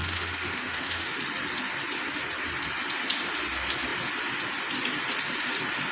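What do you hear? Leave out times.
Steady rain falling, with individual drops ticking close by.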